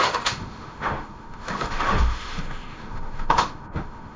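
Several separate sharp clicks and knocks, with a short rustle about two seconds in, from things being handled and set down on a wooden desk; one object is a roll set down on the desktop.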